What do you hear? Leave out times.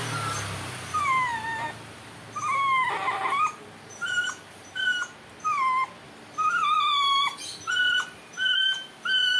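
Sedated puppy whimpering under ear-cropping surgery.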